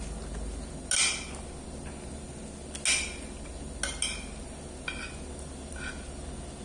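Metal spoon clinking and scraping against a plate as food is scooped up: two sharp clinks about two seconds apart, then a few lighter taps.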